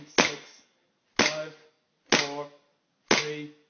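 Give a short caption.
Gas-powered blowback M1911 replica BB pistol dry-fired without BBs.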